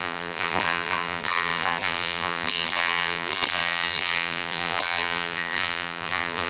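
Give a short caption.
Aluminium tubing of a bicycle trailer frame clanking and rattling as it is handled and fitted together: irregular metallic knocks and clinks, some ringing briefly.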